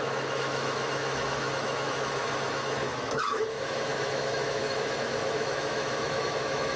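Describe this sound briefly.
Metal lathe running steadily, its motor and gearing giving a constant hum with several steady tones.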